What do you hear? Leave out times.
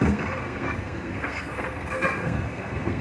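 Rockin' Rabbits kiddie track ride car rolling along its steel track: a steady motor hum and rumble, with occasional knocks and clatter. Voices are heard in the background.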